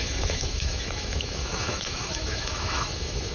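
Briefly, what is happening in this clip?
Wood fire crackling in a stainless steel fire pit.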